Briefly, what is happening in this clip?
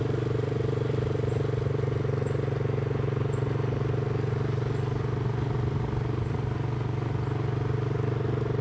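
Small motorcycle engine running at a steady speed while being ridden, a constant hum that barely changes.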